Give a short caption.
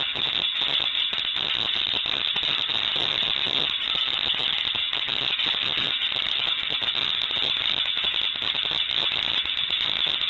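Electric arc welding on steel: the welding arc crackling and hissing steadily with no breaks.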